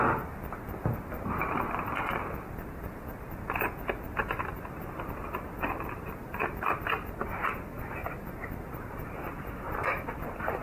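Scattered light knocks, clicks and rustles of someone moving about and handling things at a workbench, with a sharper knock just after the start and another about nine and a half seconds in.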